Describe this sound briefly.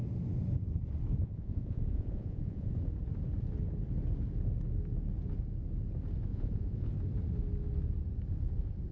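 Jet airliner cabin noise during landing: a loud, steady rumble of engines and airflow on short final.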